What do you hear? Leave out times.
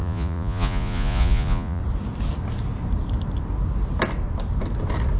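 Cordless drill-driver running in several short bursts, driving the screws that fix a cat flap's mounting ring. Sharp clicks and knocks from handling the plastic flap come between the bursts.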